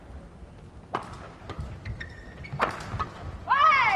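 Badminton rally: three sharp racket strikes on the shuttlecock, about a second in, near the middle and near three seconds, with short shoe squeaks on the court floor. Near the end a loud shout rings out, and crowd noise swells as the rally ends.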